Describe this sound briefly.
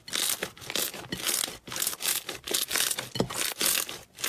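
Slime being kneaded and squeezed by hand, giving rapid crackling and popping clicks.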